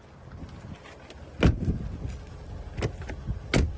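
Range Rover rear door being handled and shut: a heavy thud about one and a half seconds in, the loudest sound, then two sharper knocks near the end, over a low steady hum.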